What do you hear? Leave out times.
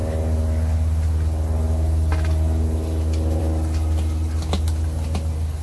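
A steady low hum, with a few faint, sharp clicks over it.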